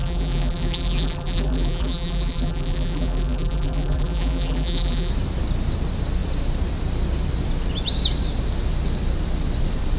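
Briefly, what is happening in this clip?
Small birds giving scattered short chirps and calls over a steady low background noise.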